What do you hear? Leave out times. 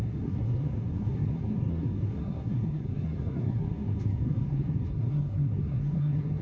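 Cabin noise of an ATR turboprop airliner on final approach to landing: the engines and propellers make a steady, loud drone with a strong low hum and a faint thin whine above it.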